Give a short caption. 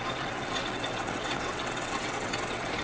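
A Grimme HLS 750 trailed potato harvester at work behind a Fiat 65-94 tractor: the tractor's diesel engine runs steadily under the rattle of the harvester's chain sieve webs.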